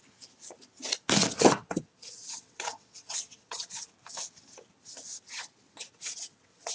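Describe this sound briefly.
Stack of 2018 Gypsy Queen baseball cards flipped through by hand, one card slid behind another.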